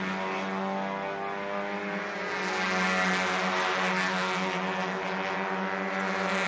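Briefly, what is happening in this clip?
A pack of 1.5-litre hatchback race cars passing at speed one after another, engines at high revs.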